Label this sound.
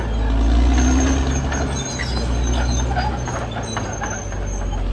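bulldozer engine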